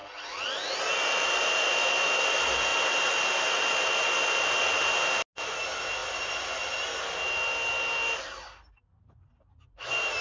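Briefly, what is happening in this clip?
Fein KBM 50 Auto magnetic drill cutting a hole through steel plate with a 30 mm carbide-tipped annular cutter. The motor whines up to speed and holds a steady high tone while cutting.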